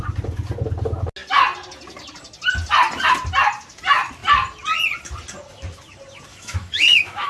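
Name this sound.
animal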